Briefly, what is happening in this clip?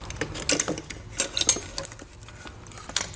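Hand ratchet clicking in quick rasping runs while T30 Torx bolts are undone.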